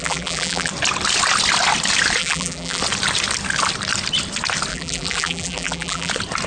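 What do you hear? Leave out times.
Irregular wet sloshing and squelching of hands working through mud and shallow water while feeling for fish.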